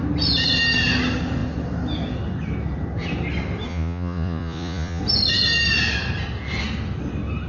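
Hornbill calling: two loud, high calls about five seconds apart, each about a second long with several pitches stacked and falling slightly at the end, with fainter calls in between.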